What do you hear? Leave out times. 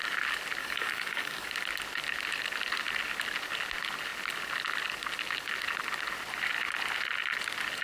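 Weevil larvae scraping and gnawing inside rice grains, picked up by a high-sensitivity vibration recording.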